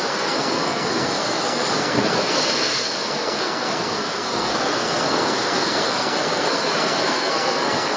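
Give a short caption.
Sea surf washing and breaking against a rocky shore, a steady rushing wash, with wind buffeting the microphone.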